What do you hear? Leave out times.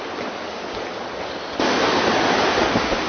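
Rough surf washing against the rocks and up the beach, with wind blowing on the microphone.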